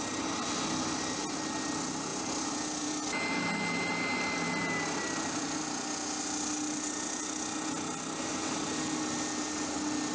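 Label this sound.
spindle sander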